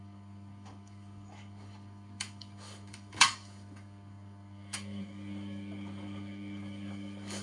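Front-loading washing machine running with a steady low hum as its drum turns the laundry. A few sharp taps sound over it, the loudest about three and a half seconds in, from a puppy's paws knocking on the glass door.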